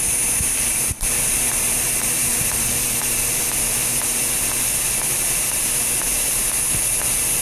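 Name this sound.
TIG welding arc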